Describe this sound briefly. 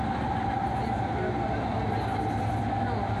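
Inside a Metro C Line light-rail car running at speed: a steady rolling rumble of the wheels on the track.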